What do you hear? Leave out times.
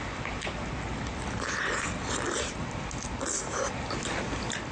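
Close-miked eating of whole shrimp in spicy sauce: many small clicks and crackles of shells being pulled apart, with wet chewing.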